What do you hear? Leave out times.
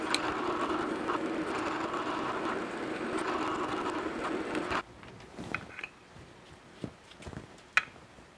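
Milling machine spindle running as a number 10 twist drill bores holes into a metal cylinder, with scattered small clicks.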